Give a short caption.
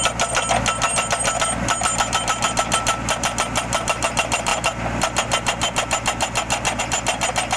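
Tractor-mounted hydraulic post-driving hammer pounding a steel crash-barrier post into the ground.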